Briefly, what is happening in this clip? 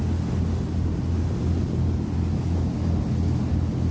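Cabin cruiser's engine running steadily underway, a low drone with an even, regular throb.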